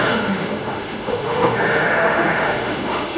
Szreniawa, National Museum of Farming, barn - visitors among farm animals
visitors walk and talk around the barn looking at pigs, goats, chicken, rabbits and other small farm animals.
Szreniawa, Poland